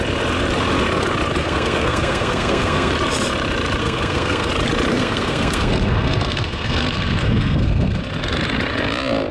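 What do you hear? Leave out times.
Dirt bike engine running under changing throttle, rising and falling in repeated short revs over a steady rushing noise.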